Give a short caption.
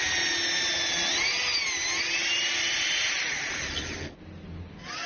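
Corded electric drill in a homemade drill-press stand, running under load as it bores holes. Two runs come first, the motor's whine wavering in pitch as the bit bites. After a short pause comes one long steady run with a constant whine.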